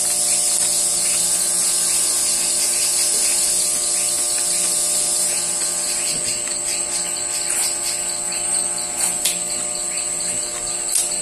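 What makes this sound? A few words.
hum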